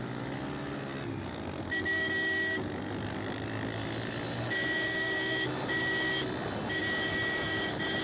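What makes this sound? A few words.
vehicle horn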